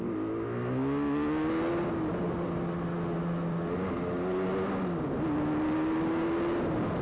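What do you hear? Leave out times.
A freshly rebuilt Yamaha RD350's two-stroke parallel-twin engine running under way, loud and steady, its pitch rising and falling several times as the throttle is opened and closed.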